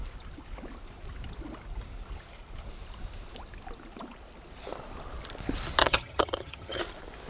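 Wind rumbling on the microphone and water lapping around an angler's platform. About four and a half seconds in, a short cluster of clicks and rattles comes as the landing net is handled.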